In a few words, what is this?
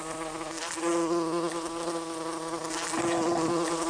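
insect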